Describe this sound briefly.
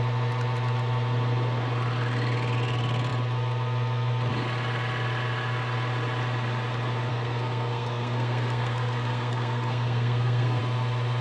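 Metal lathe running with a steady motor and gear hum.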